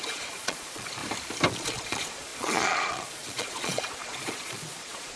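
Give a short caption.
A single oar pulling through the water to swing a small jon boat around: soft splashes and swishes.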